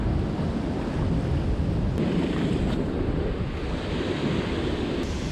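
Steady rush of fast-moving river water below a dam spillway, with wind buffeting the microphone.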